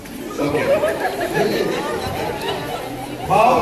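Chatter of a group of people talking at once, starting about half a second in, with one voice coming in louder near the end.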